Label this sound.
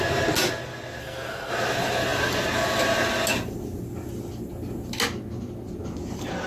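machine hum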